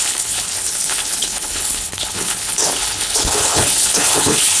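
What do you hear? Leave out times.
Diced raw potatoes sizzling in hot oil in a kadhai.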